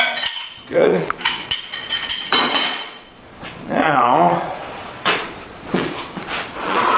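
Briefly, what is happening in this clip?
Steel wrench and ratchet clinking on the steel brace bar and hitch as a large nut is tightened.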